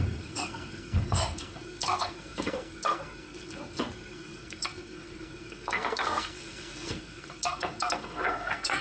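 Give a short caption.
Ceramic bowls, pans and utensils being handled on a kitchen counter beside the stove: irregular clinks and knocks.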